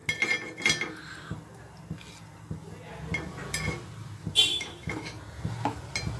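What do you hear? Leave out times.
Small metal spoon tapping and clinking against the cups of a paniyaram pan as ghee is spooned into them: scattered light clicks, a few with a short metallic ring, over a low steady hum.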